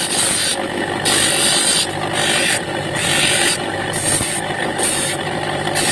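Monel ring pressed again and again against the spinning abrasive disc of a bench motor, each contact a short rasping grind over the steady hum of the motor, roughly one a second.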